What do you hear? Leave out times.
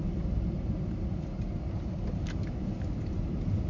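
Car driving up a winding road, heard from inside the cabin: a steady low rumble of engine and tyre noise, with a couple of faint clicks.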